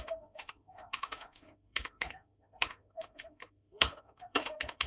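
Typing on a computer keyboard: quick keystrokes at irregular spacing, some in short runs.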